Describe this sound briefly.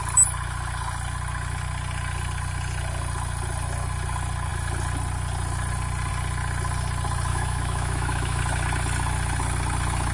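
Captain 250 DI tractor's diesel engine running steadily as it pulls a cultivator through the soil, growing louder as the tractor comes near and fading as it moves away.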